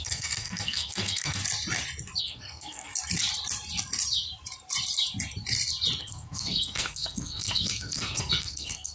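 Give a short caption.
A knife scraping scales off crucian carp in quick repeated strokes on a wooden cutting board.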